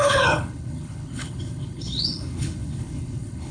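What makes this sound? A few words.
rooster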